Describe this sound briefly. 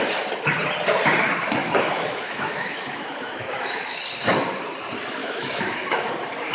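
Radio-controlled stadium trucks racing on an indoor dirt track, their motor noise and tyre noise swelling and fading as the trucks pass near and away.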